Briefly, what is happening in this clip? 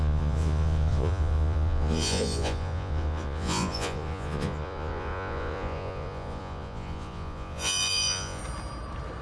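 Metal clanks and clicks of hand tools and tow-dolly hardware as a blown tow-dolly tire is being removed with a four-way lug wrench.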